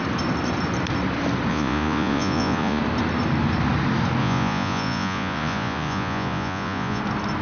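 Steady hum of road traffic, with light metallic jingling that comes and goes and a single sharp click about a second in.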